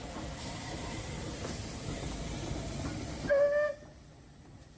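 Battle of Britain class Bulleid Light Pacific steam locomotive 34072 '257 Squadron' passing with a steady hiss of steam, then a short, loud blast on its steam whistle about three and a half seconds in.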